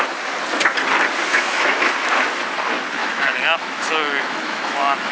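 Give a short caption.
Steady rush of wind and water on the onboard microphone of an America's Cup racing catamaran sailing at speed.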